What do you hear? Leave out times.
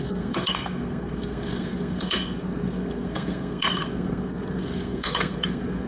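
Light, scattered clinks and taps of kitchen utensils against a plastic mixer-grinder jar as sugar is spooned in over mango slices, some of the taps coming in quick pairs, over a faint steady hum.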